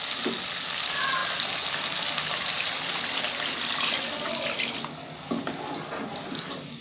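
Water poured into a hot pot of fried meat and potatoes, splashing and hissing on the hot masala; the pouring stops about four and a half seconds in and the pot settles to a quieter bubbling, with a few faint knocks.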